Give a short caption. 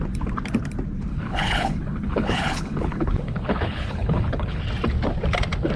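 Wind on the microphone and water lapping against a small boat's hull.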